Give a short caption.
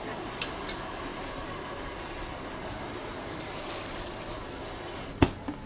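Steady noise of a gas-fired wok burner and hot oil sizzling as pork belly deep-fries in the wok.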